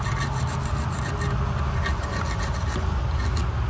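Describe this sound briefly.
Rust and grime being scrubbed off a corroded metal box with an abrasive tool: steady rubbing and rasping, with a few sharp clicks along the way.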